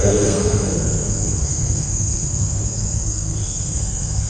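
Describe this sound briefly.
A steady high-pitched background drone over a low hum.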